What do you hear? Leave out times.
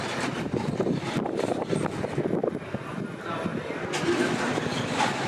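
Motor traffic passing on a city street.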